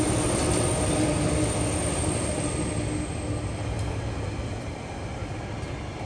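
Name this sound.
freight train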